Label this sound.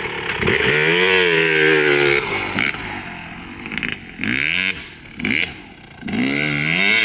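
motorcycle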